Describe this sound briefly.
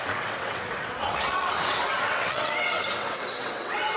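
Live basketball game sound in a gym hall: a basketball bouncing on the hardwood court, with the indistinct voices of players and spectators throughout.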